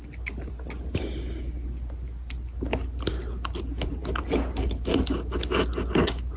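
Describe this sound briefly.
Rubber sole of a Scarpa F1 ski boot being cut across by hand, heard as a few scattered crunching cuts with quiet stretches between.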